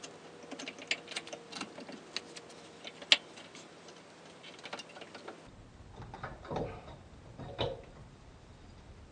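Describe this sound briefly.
Metal hand tools clicking and clinking while wrenching on the suspension.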